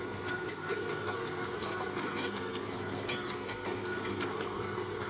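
Wire whisk clicking irregularly against a stainless steel saucepan while beating eggs with sugar for a custard cream, over the steady hum of an electric mixer beating meringue.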